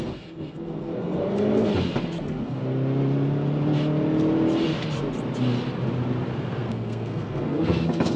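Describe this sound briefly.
Hyundai i30 N's 2.0-litre turbocharged four-cylinder, heard inside the cabin, pulling through the gears: the engine pitch climbs in several runs and drops back at each shift.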